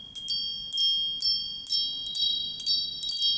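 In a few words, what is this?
wind chime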